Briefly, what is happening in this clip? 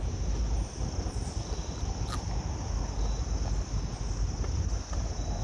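A raw Japanese knotweed shoot is handled and snapped among dry leaves.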